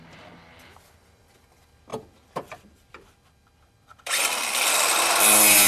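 A few light clicks, then a cutoff wheel spinning up about four seconds in and growing louder about a second later as it bites into a small metal tab, its pitch sagging a little under the load.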